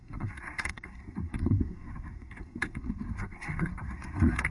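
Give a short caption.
Splashing water and knocks against a plastic kayak as a hooked wahoo is brought alongside and gaffed aboard.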